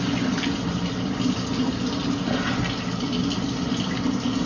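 A spoon stirring wet jambalaya rice and liquid in a large pan, a sloshing, wet scraping with small clicks of the spoon. A steady low hum runs underneath.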